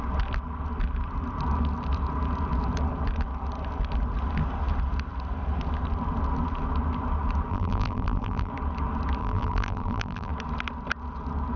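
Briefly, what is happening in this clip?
Heavy wind rumble on an exposed action-camera microphone moving through heavy rain, with a steady hiss and a dense scatter of sharp taps from raindrops hitting the camera housing. A steady tone runs underneath.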